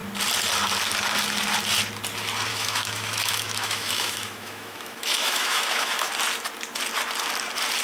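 Packing material around a shipped hatching egg crinkling as the egg is unwrapped by hand, in two spells of a few seconds each.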